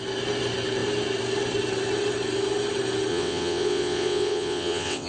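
Horizontal metal-cutting bandsaw cutting through steel band iron: a loud, steady cutting noise with a constant tone running through it, ending abruptly about five seconds in.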